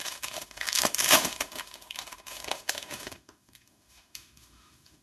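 Foil pack of 2020 Panini Prizm Draft Picks football cards being torn open and crinkled, a dense crackling for about three and a half seconds. Then it goes nearly quiet, with a few faint clicks as the cards are handled.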